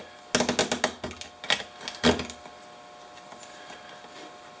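A quick run of sharp clicks and taps, then one louder click about two seconds in, as fingers press and work a component loose on a small printed circuit board.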